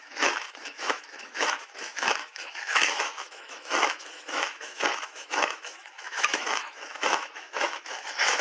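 Close-miked crunching of a frozen berry ice bar being bitten and chewed: a steady run of crisp, sharp crunches, about three a second.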